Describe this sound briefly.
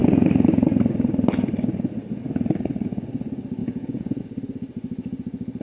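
Motorcycle passing on a dirt road.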